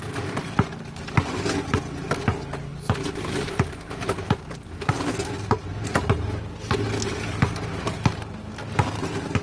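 A basketball dribbled on asphalt, bouncing at a steady pace of about one and a half bounces a second.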